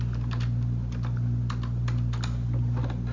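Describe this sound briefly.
Typing on a computer keyboard: irregular runs of keystrokes with short pauses between them, over a steady low hum.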